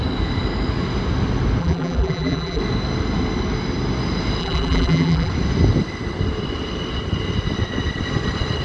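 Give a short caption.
Wheels of an LNER Azuma train squealing as it pulls away around a curve, several high sustained squeal tones over a low rumble.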